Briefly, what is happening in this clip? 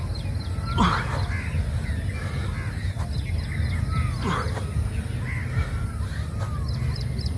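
Birds calling.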